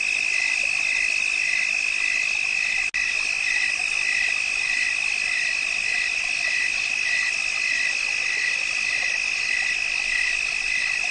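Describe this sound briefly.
Steady night chorus of insects and frogs.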